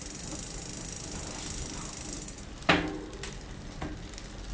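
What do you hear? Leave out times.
Mountain bike drivetrain being turned by hand: the chain runs over a narrow-wide oval chainring while the rear hub's freewheel ratchets and clicks.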